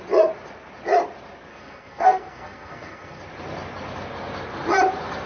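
A dog barking five times, in short single barks spaced unevenly, over the steady low running of the tipper truck's engine.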